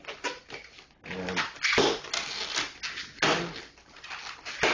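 Inflated latex twisting balloons squeaking and rubbing against the hands and each other as they are bent and folded: a run of short scrapes with a few brief squeaks.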